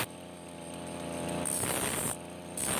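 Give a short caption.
Brush cutter engine running, spinning a grinding disc fitted at its head while a steel cutting blade is held against it and sharpened.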